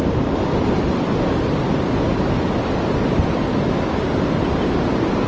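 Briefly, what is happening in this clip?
Steady rush of fast-flowing river water below a dam.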